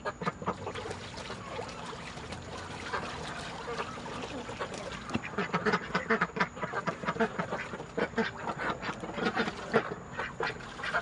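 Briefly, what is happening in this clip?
A flock of domestic ducks quacking.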